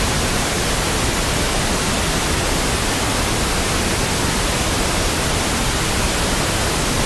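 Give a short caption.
Steady, unchanging pink noise: an even hiss spread across the whole range of pitch, with no tones or breaks.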